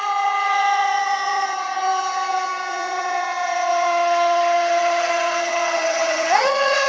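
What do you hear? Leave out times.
Fire truck siren wailing as the ladder truck approaches and passes. It rises and falls several times.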